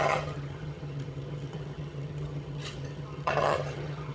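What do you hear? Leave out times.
Kitchen clatter.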